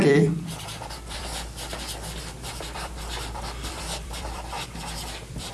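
A man's spoken word ends in the first half second; then a marker pen writes on a whiteboard, a steady run of short, quick strokes as a line of handwriting is formed.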